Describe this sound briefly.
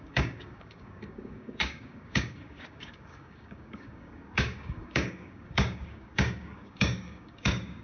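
Hand hammer striking a chisel against a sandstone-type wall stone, chiseling it loose.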